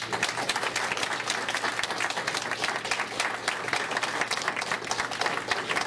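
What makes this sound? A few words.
audience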